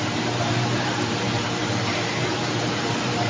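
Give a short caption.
Small electric desk fan running: a steady hiss with a low hum.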